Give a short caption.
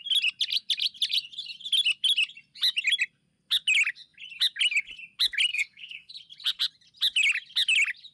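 Sooty-headed bulbul singing in full, fast voice.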